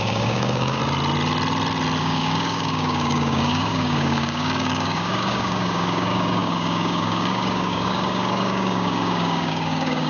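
Red chain-drive rock-crawler buggy's engine working hard on a steep climb, its pitch rising and falling as the throttle is worked, with a quick dip and recovery about three and a half seconds in and an easing-off near the end.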